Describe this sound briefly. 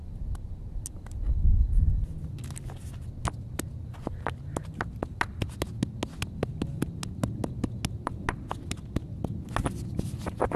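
Hand stone pounding shelled acorns in a bedrock mortar hole.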